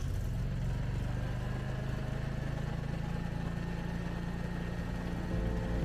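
Generac 14 kW air-cooled standby generator's engine running at a steady speed.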